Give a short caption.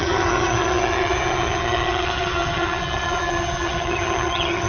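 Eachine EX4 quadcopter's brushless motors and propellers humming steadily in flight, a droning tone that wavers slightly in pitch. A low rumble of wind on the microphone runs underneath.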